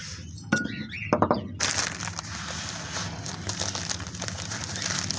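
Thin plastic bag of bird seed crinkling steadily as it is handled and tipped to pour seed into a clay dish, starting about one and a half seconds in. A few light knocks come before it.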